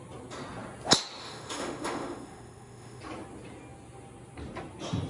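PRGR RS5 titanium driver striking a range ball about half a second in: one sharp crack at impact. Several fainter knocks follow, with another sharp crack near the end.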